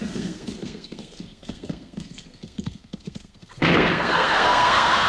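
Galloping horse hoofbeats as a ragged run of dull thuds. About three and a half seconds in, a studio audience breaks into loud, sustained laughter.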